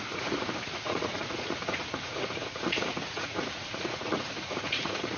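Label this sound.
rain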